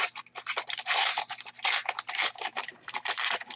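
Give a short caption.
Scattered light clicks and taps of trading cards being handled.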